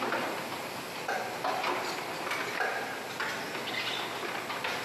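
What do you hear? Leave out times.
Automatic lid placing and tightening machine for plastic jars running, its capping head and conveyor making irregular clacks and knocks over a steady machine noise.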